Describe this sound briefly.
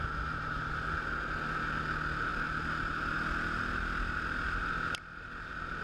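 Sport quad (ATV) engine running under throttle while riding, mixed with wind rush. The engine note shifts up and down with the throttle.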